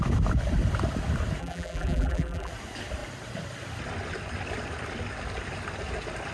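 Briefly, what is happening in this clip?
Tea poured from a glass teapot into a small glass, a liquid trickle over rough low rumbling noise.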